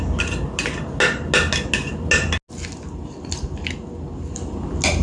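Light clicks and taps of kitchen handling: pepper shaken from a container over chicken pieces in a ceramic dish, then a spatula knocking against the dish. The sound drops out for an instant about halfway through.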